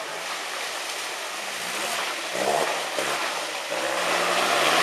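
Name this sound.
4x4 engine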